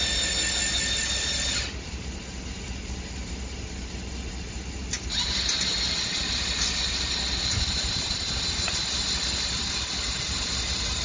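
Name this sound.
machinery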